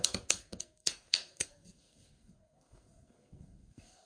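A person clapping by hand, about eight quick claps, not evenly spaced, that stop under two seconds in; faint light handling noise follows.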